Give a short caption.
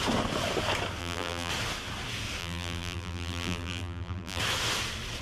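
Flattened cardboard boxes and plastic trash bags rustling and scraping as they are pushed around with a reacher-grabber tool inside a steel dumpster, with irregular knocks. A steady low hum runs underneath.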